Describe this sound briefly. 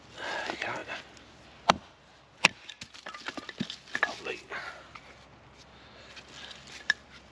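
Batoning pine into kindling: a wooden baton knocking on the spine of a large fixed-blade knife at irregular intervals, with the crack and tearing of the pine as splits come away.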